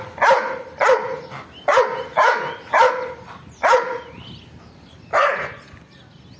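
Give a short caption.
A tethered dog barking angrily in quick runs of several barks.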